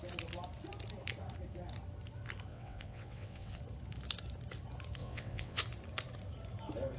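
Light crinkling and scattered sharp clicks of a candy bag being handled, the loudest click a little before halfway through.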